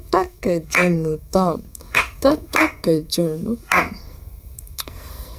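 Konnakol, the spoken drum syllables of Carnatic rhythm, recited in a quick even pulse, with sharp hand claps marking the beats of the five-beat khanda chapu tala cycle. It stops about three-quarters of the way through, leaving faint room tone.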